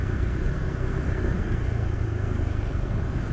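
Steady low rumble of wind on the microphone and road noise from a moving motorbike. A voice begins near the end.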